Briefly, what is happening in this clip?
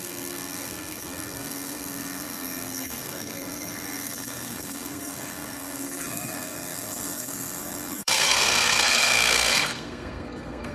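A welding arc buzzing and hissing steadily as aluminum intake tubing is welded.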